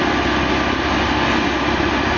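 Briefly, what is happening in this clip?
Plasser & Theurer APT 1500 RA rail-welding machine's engine running steadily, with an even mechanical hum.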